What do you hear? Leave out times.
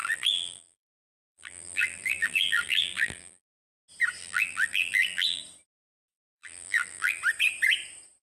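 Olive-winged bulbul singing.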